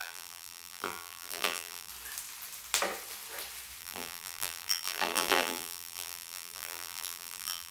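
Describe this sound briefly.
Squid and green-onion pajeon sizzling on an electric griddle, a steady hiss, with clicks of chopsticks and metal utensils against the griddle, pan and bowl.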